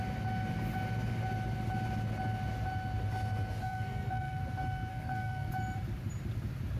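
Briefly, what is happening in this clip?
Level-crossing warning signal sounding one steady, unbroken tone while a KRL commuter electric train, a former Tokyo Metro 6000 series set, passes with a low rumble.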